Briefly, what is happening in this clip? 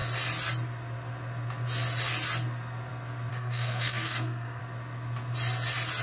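Cat Claw band sawmill blade sharpener grinding the blade tooth by tooth.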